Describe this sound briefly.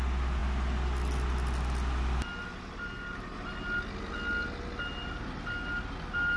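Road rollers at work.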